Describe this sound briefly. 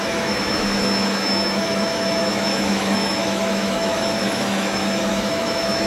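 Corded upright vacuum cleaner running steadily as it is pushed back and forth over thick carpet, a steady high whine over a low hum.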